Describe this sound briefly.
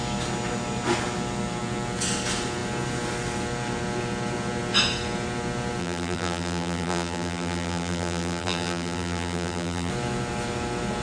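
Surge tester firing 6,000-volt surges into a Multilink BlackHawk's output.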